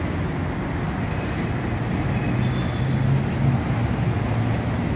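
City street traffic: cars and their engines passing, a steady low rumble that swells slightly a little past the middle.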